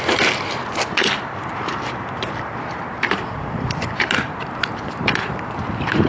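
Kick scooter rolling on pavement, a steady rolling noise from its wheels, with a dozen or so irregular clacks and knocks from the scooter.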